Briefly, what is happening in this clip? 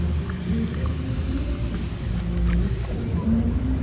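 Boat engine running with a low, steady drone, with shifting pitched tones riding on it.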